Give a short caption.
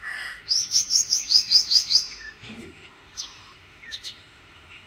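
Bank myna calling.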